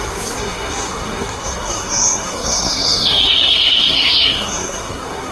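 Steady outdoor background noise with a high call from a wild creature. A little over one and a half seconds in, the call glides downward and turns into a rapid buzzing trill lasting about a second and a half.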